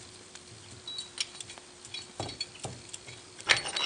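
Light metallic clicks and clinks of a milling machine's feed-screw assembly, with its ball-crank handle and bearing housing, being handled and turned as the left-hand-thread screw is unscrewed from the saddle. There are a few louder clinks in the second half.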